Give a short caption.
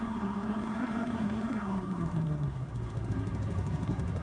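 Four-cylinder two-stroke Nissan UD diesel with a blower, running loudly on a stand.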